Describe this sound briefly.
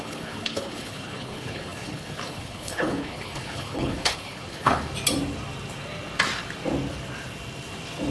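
Shrimp and luffa sizzling in a steel wok while a metal ladle stirs and scrapes against the pan. The scrapes start soft and scattered.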